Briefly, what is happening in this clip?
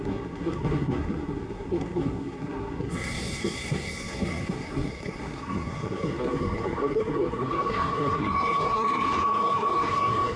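Hakone Tozan Railway Moha 1-type electric car running, heard from inside near the gangway.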